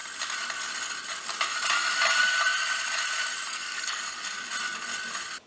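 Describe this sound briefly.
DF64V flat-burr coffee grinder with SSP blind burrs and a slow feed disc grinding a dose of espresso beans: a steady motor whine with the rattle of beans feeding through the burrs.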